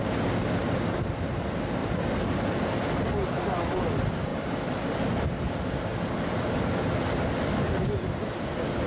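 Wind buffeting the camcorder microphone over the steady rush of sea water along a moving ship, a continuous noise with no clear breaks.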